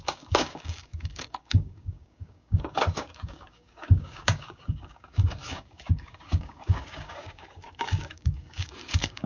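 Irregular taps, knocks and rustles of a cardboard box of football card packs being opened and the packs handled.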